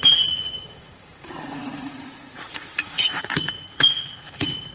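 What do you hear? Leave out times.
Hammer blows on a liquid-nitrogen-chilled copper pipe laid on a steel anvil.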